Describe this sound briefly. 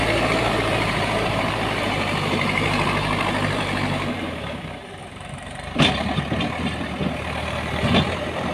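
Manitou backhoe loader's diesel engine running under work.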